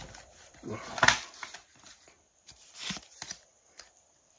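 Pokémon trading cards being slid one by one through a small stack held in the hand, card rubbing on card in a few brief, soft swishes; the loudest comes about a second in.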